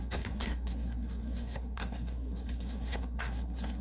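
Cards being handled and dealt onto a card spread: a string of light, irregular clicks and slaps of card stock as hexagon-shaped cards come off a stack and are laid down. A low steady hum runs underneath.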